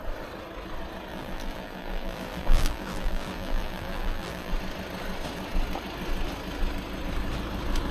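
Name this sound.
footsteps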